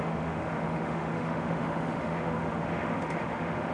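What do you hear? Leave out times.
A car's engine and tyre road noise while cruising steadily on an open road: an even rush with a constant low hum.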